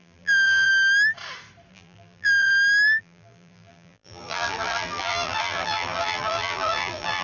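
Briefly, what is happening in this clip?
A few loud, clear, high calls come first.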